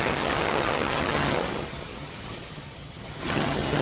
山水沙灘, Magong City - At the beach
At the beach, Sound of the waves
Zoom H6 Rode NT4